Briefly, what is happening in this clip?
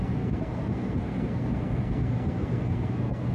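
Saijo Denki air conditioner condenser running steadily: a low, even hum under the rush of air from its plastic-bladed fan, with scattered brief pops.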